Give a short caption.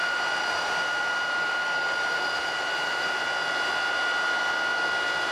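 Aircraft jet engine mounted on a railway flat-bed truck, running with a loud rush of exhaust and a steady high whine.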